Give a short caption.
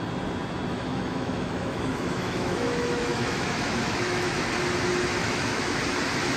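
Montreal Metro MR-73 rubber-tyred train pulling out of the station.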